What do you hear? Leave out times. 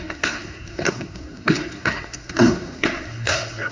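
Rattan swords in SCA armoured combat striking shields and armour.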